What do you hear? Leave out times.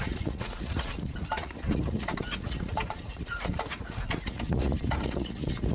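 A team of Belgian draft horses pulling through snow: steady hoofbeats with the harness chains and hardware jingling and clinking.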